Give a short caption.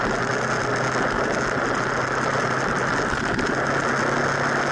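Motorcycle engine running under way, with heavy wind and road rush on a camera mounted on the front fork leg.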